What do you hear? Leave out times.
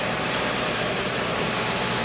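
Steady low hum with an even hiss over it, the constant noise of a running machine such as a fan.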